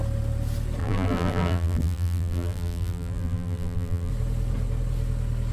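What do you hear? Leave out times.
A steady, low engine drone.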